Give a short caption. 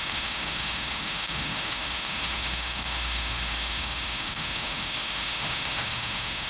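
Chopped onion and tomato frying in oil in a frying pan, a steady sizzle.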